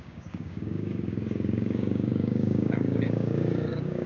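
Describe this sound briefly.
A motor vehicle engine passing on a nearby road.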